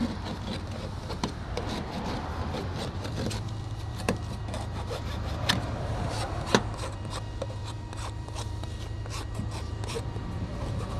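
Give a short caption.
Hand file rasping over the freshly cut end of a plastic PTO shaft guard tube, deburring it, in uneven strokes with a few sharper clicks from the file knocking the tube.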